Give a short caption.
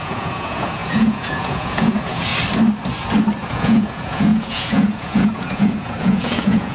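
Steam train running.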